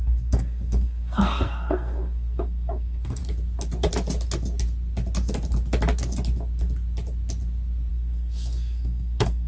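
Typing on a keyboard: a scattered run of light key clicks, thickest in the middle, over a steady low hum.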